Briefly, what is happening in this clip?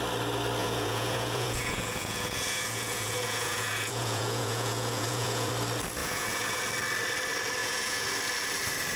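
Belt sander with an 80-grit belt rough-grinding the profile of a steel knife blade: a steady motor hum under a harsh grinding hiss that shifts as the blade is pressed and moved on the belt.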